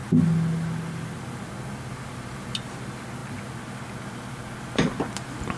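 Mostly quiet room tone. A soft bump about a third of a second in sets a low string of an acoustic guitar ringing, fading out over about a second. A few light clicks come near the end.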